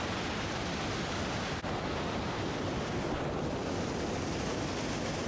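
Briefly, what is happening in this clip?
Steady, loud rush of river water pouring over a low dam's spillway close by, white water churning through a pile of logs.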